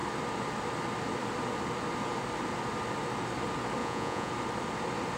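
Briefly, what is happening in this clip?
Steady fan-like hiss of bench equipment, with a constant whine running through it.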